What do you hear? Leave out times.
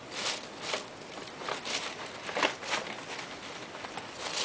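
Plastic bags crinkling and rustling in irregular bursts as a small dog roots through them with her head.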